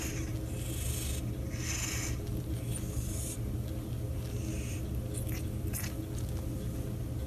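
A cat breathing noisily through a congested nose, with short hissy breaths about every two seconds over a low steady hum. The congestion comes from a cryptococcal infection that has swollen her face and airways.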